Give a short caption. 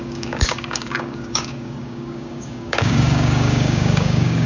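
A few sharp metallic clicks and clinks from tools and bike brake parts being handled, over a steady low hum.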